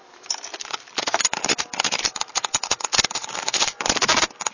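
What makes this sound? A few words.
masking tape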